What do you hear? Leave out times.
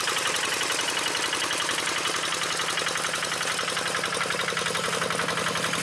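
Kubota RD 85 DI-2S single-cylinder diesel of a hand tractor chugging steadily under load while it drags a cage-wheel harrow through wet paddy mud.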